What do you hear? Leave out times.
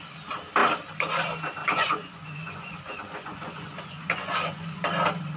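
Slotted spatula stirring sliced onions and green chillies frying in oil in a wok: repeated irregular scrapes and knocks against the pan over a steady sizzle.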